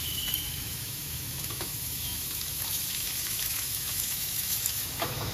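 Croissants frying in a grill pan: a faint, even sizzle of hot fat with a few small pops.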